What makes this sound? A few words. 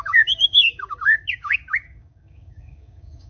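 songbird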